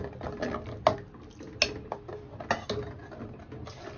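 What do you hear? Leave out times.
A steel ladle stirring milk with sago pearls in an aluminium pot: the liquid sloshes, and the ladle clinks and scrapes against the pot many times at irregular moments.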